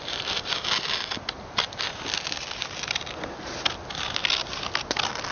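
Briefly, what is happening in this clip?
Wood fire crackling: irregular sharp pops and snaps over a steady hiss.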